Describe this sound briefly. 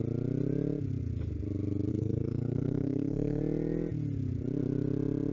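Kawasaki Ninja 250's parallel-twin engine pulling away from a stop and accelerating.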